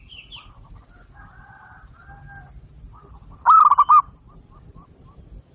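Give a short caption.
Zebra dove (perkutut) cooing.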